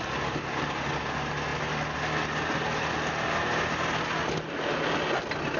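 Peugeot 306's 1.4 engine running at steady revs, heard from inside the cabin under loud road and wind noise. A couple of sharp knocks come about four and a half and five and a half seconds in. The engine is being run to destruction.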